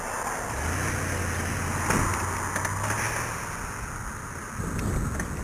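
Wind buffeting the microphone of a moving bicycle rider. A pickup truck's engine hums steadily close by for a couple of seconds as it is passed, starting about half a second in.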